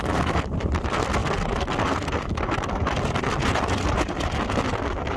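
Strong wind buffeting the microphone on the open deck of a ferry under way, a loud, uneven rumble that rises and falls with the gusts and covers the rush of the sea along the hull.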